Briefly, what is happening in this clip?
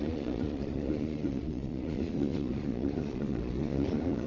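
Freight train of open-top gondola wagons rolling past at close range on a steel truss bridge: a loud, steady low rumble of wheels on rails.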